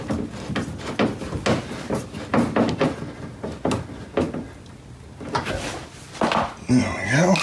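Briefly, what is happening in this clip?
Hand screwdriver turning a Phillips-head screw through a flexible mud flap into the wheel arch: a run of small clicks and creaks.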